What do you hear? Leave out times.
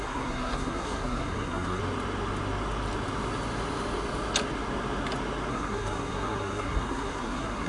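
Steady low rumble of a car's engine and tyres heard from inside the cabin as it creeps along at walking pace, with a few faint, scattered clicks.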